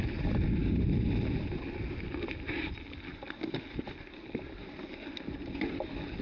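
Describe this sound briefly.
Mountain bike riding down a rough, snowy forest trail: a low rumble of tyres over snow and stones and wind on the microphone, swelling and easing, with frequent sharp rattles and clicks from the bike.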